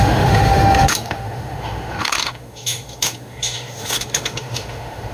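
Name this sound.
hand tools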